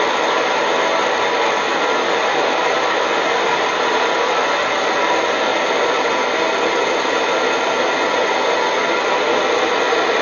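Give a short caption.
Optimus 111 paraffin stove's roarer burner running at full flame, a steady, loud roar that does not change.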